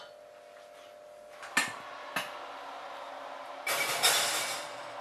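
Two sharp knocks about half a second apart, then a longer clattering scrape as the oven door is opened and a baking dish is slid in to preheat, with a steady hum underneath.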